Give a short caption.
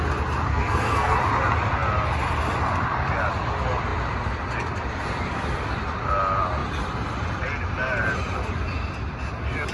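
Doublestack intermodal freight cars rolling past on the rails, a steady rumble of wheels and trucks.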